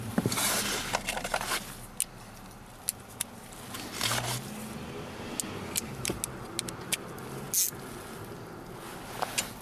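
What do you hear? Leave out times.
Hand-tool and handling noise in a car's dashboard: irregular clicks, knocks and rattles of a screwdriver and hard plastic parts in the heater blower opening under the glovebox, with a few longer scraping stretches.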